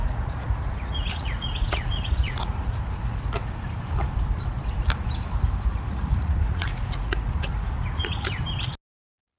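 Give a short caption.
Small birds chirping and calling again and again over a steady low rumble.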